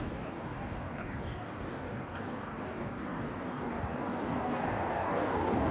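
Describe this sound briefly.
Road traffic on a town street: a car driving past.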